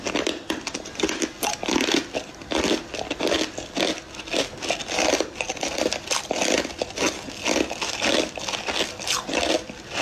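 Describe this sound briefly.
A person biting and chewing hard, clear ice cubes.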